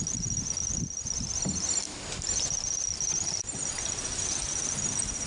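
Insects chirping in a fast, evenly pulsed high trill that breaks off about two seconds in and then carries on more faintly, over a low steady rumble.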